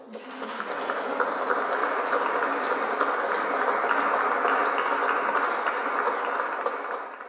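Audience applauding: a few scattered claps at first, quickly filling out into steady applause, then cut off abruptly near the end.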